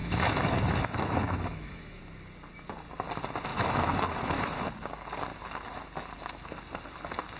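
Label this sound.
car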